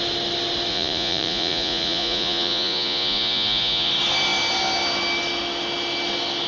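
SCM SC 1 Genius sliding-table circular saw running with a steady whine. Between about three and a half and five seconds in, its blade crosscuts a board pushed along the sliding carriage.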